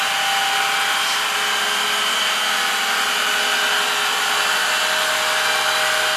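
Steady hum of an idling flatbed tow truck, with several fixed tones and no change in pitch.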